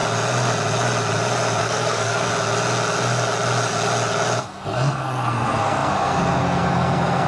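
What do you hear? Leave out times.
International Harvester diesel farm tractor pulling a weight-transfer sled at full throttle, its engine running hard with a steady low note.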